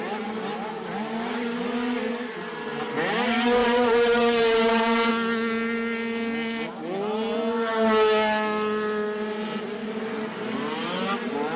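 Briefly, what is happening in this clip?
Several 49cc two-stroke dirt bike engines revving hard as they race past, their pitch sweeping up and down as the riders accelerate and shift. A steady high engine note runs underneath.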